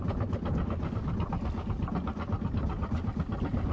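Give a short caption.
Sailboat's auxiliary engine running steadily, motoring the boat with its sails furled, with a rapid even beat.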